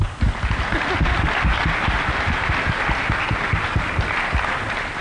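Audience applauding, building up within the first second and fading toward the end, with many dull low thumps mixed in.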